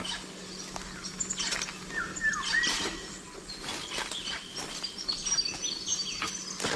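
Footsteps crunching and crackling irregularly on dry leaf litter and loose creek stones, with birds chirping: a short falling call about two seconds in and high chirps through the second half.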